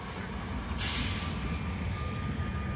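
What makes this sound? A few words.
siren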